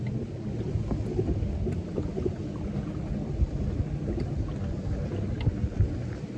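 Wind buffeting the microphone with a low rumble, over choppy water lapping and slapping against a fishing boat's hull. Two sharper thumps come near the end.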